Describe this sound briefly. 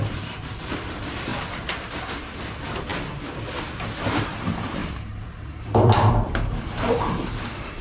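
Black plastic trash bag rustling and crackling as it is hooked with a reach pole and hauled up inside a steel dumpster.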